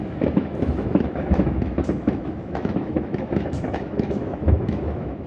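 New Year's fireworks and firecrackers going off all around: a dense, continuous crackle of bangs and pops, with a few louder reports standing out.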